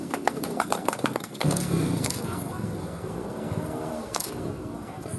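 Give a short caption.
Trials motorcycle engines revving in short blips that rise and fall as riders climb rock steps.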